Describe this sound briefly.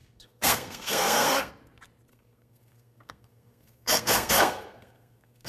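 Pneumatic impact wrench hammering the rusted differential cover bolts loose.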